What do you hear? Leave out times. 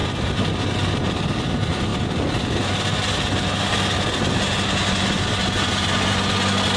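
Large tractor's diesel engine running steadily under load while pulling a disc harrow through the soil.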